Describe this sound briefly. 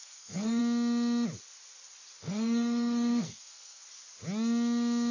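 Smartphone vibrating on a hard tabletop for an incoming call.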